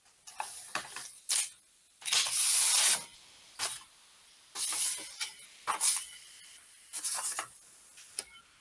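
Irregular bursts of paper rustling and cutting as a workbook page is cut out with scissors, heard over a video-call microphone. The longest and loudest burst comes about two seconds in and lasts about a second.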